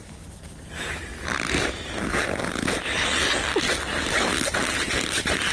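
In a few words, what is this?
footsteps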